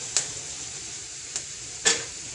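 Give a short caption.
Mustard seeds and split black gram (urad dal) sizzling in hot oil in an aluminium kadai: a steady high sizzle that eases a little. It is stirred with a slotted spatula, and a few sharp clicks break through.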